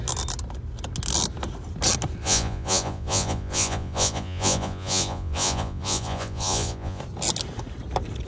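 Hand socket ratchet clicking in irregular quick runs of strokes as it backs out the 8 mm screws holding a blower motor resistor.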